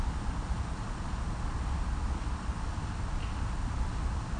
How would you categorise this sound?
Soundscapes > Nature